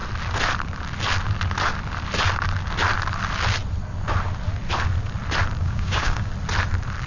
One evening after work I decided to go to this place called Pulau Melaka or in translation Melaka Island. A small man made island is currently developing (shopping malls). Trying to minimize the grip movement with the recorder attached to a mini tripod. Sandy terrain plus the raven give me the creeps.